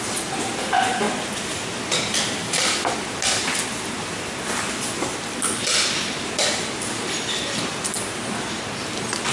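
Scattered short clicks and light knocks of wooden chess pieces being set down and a chess clock being pressed, the sharpest about three seconds in, over steady room noise.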